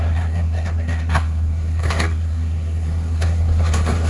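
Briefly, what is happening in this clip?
Hitachi ZX48U mini excavator's diesel engine running steadily while it digs, with several short knocks and scrapes from the bucket and arm working the soil.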